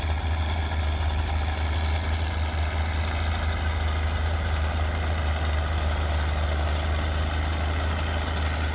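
Caterpillar D6 crawler tractor's engine running steadily under load as it pulls a plow, a loud, deep, even drone.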